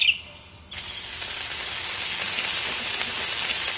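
Steady sizzle of food frying in a pan on a camp stove, starting suddenly about a second in. A small bird sings a quick run of chirps at the start and again near the end, louder than the sizzle.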